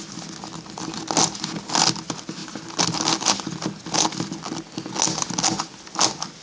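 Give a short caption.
MF8 Gigaminx puzzle being turned by hand: quick, irregular plastic clicks and clacks as its layers are twisted.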